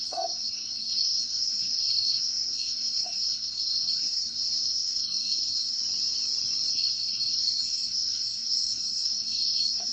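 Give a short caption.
Night chorus of crickets: a steady high-pitched trilling that never lets up.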